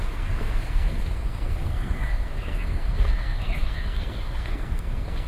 Bavariaring, Munich 德國 - Walking the streets in the morning
Morning, walking the streets, Traffic Sound, Voice traffic lights